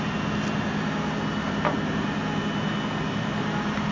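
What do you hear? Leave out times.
Steady machinery hum with a rushing noise underneath, and a couple of sharp clicks.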